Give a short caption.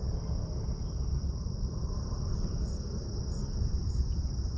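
Steady, high-pitched chorus of insects singing without a break, with a low rumble underneath and a few soft handling clicks.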